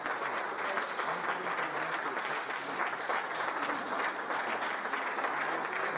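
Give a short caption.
Congregation applauding: steady clapping from many hands.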